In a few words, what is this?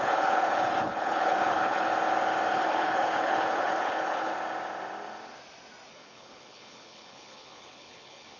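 electric train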